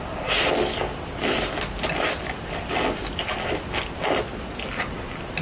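Close-miked eating sounds of a mouthful of malatang noodles with beef and greens: wet slurping and chewing, in about six short bursts.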